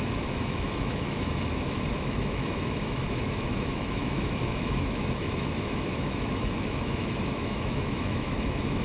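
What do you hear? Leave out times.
Steady low engine and road noise inside a moving car's cabin, picked up by a phone on the dashboard.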